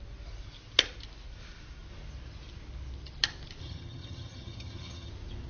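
Small nail clipper snapping shut twice, about two and a half seconds apart, as it trims a baby monkey's nails; two sharp clicks over a low steady hum.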